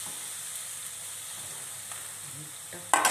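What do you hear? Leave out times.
Onions, green chillies and ginger-garlic paste sizzling steadily in oil in a nonstick kadai while being stirred with a steel slotted spoon.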